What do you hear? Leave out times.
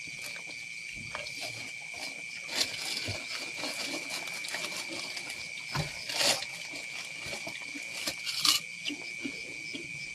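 A steady high-pitched drone of crickets, with scattered crunches, clicks and rustles of people eating rice, salted fish and kerupuk crackers with their hands off banana leaves.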